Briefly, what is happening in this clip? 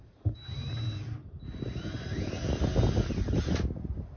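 Berkshire-Hampshire cross pigs lying asleep and grunting.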